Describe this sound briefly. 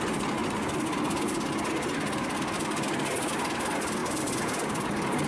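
Miniature steam locomotive running steadily with its train, its exhaust beat and the wheels on the rails making a loud, continuous rapid clatter.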